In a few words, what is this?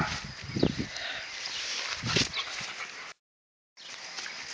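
puppy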